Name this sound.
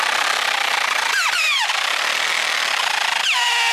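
reciprocating saw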